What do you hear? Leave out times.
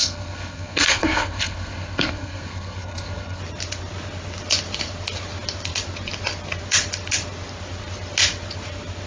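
Small plastic LEGO window pieces clicking and snapping as they are pressed together by hand, in scattered sharp clicks with irregular gaps, over a faint steady low hum.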